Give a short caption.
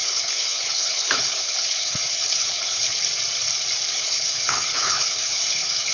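Marinated mutton sizzling steadily as it fries in hot oil and masala paste in a pan. A few short clicks of a spoon against the pan are heard now and then.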